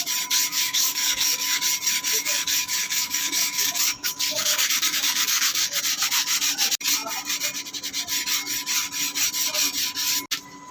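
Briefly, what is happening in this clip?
Hand sanding of a steel cleaver blade with an abrasive strip: a fast back-and-forth scrubbing rasp.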